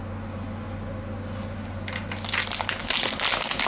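A faint steady hum for about two seconds, then plastic packaging crinkling as it is handled, a dense run of small crackles that grows louder toward the end.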